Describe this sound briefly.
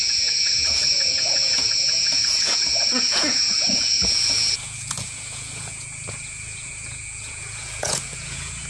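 Insects chirring in steady high-pitched drones.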